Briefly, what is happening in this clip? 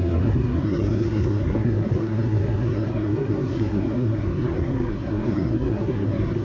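Bass speakers driven by a Victor PS-A300 power amplifier playing deep bass during a listening test, heard as a steady low rumble with almost nothing above the low range.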